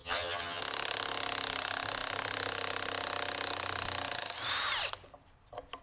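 Cordless impact wrench hammering for about four seconds as it breaks loose and runs off the nut on the end of a control arm's shaft, then a brief whirr as it spins free. A few light metal clicks follow near the end.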